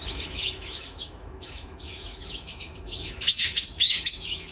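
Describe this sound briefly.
Small songbirds chirping continually.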